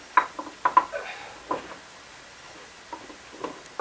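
Ratchet wrench on a long extension clicking in short, irregular clusters of sharp metallic ticks as it is swung back and forth on the nuts of a Mercruiser Bravo One outdrive's bell housing.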